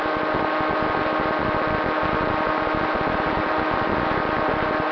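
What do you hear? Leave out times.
Electric motors and propellers of an FPV aircraft holding a steady whine in flight, with wind buffeting the onboard camera's microphone.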